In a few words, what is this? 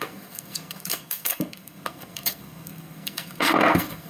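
plastic case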